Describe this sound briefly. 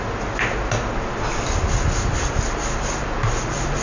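Wooden rolling pin rolling out a round of dough on a floured marble countertop.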